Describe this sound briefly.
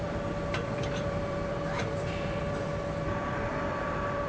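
Assembly-line machinery ambience.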